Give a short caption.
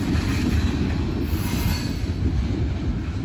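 The last cars of a freight train, ending in a tank car, rolling past.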